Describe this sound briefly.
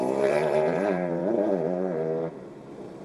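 Off-road vehicle's engine running.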